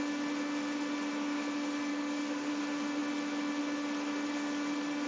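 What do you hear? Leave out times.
Steady electrical hum at one fixed pitch with fainter overtones, over a low hiss, with a few faint clicks.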